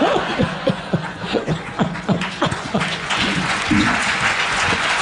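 Audience laughing in short bursts, then breaking into steady applause about three seconds in.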